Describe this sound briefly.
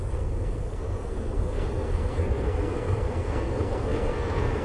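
Steam locomotive and its passenger coaches crossing a steel truss bridge.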